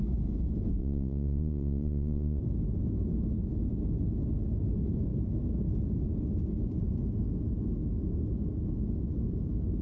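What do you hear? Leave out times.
Boeing 737-800 cabin noise: the CFM56-7B engines run steadily as the jet taxis.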